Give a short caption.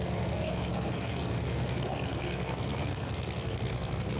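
An engine idling steadily, with indistinct voices over it.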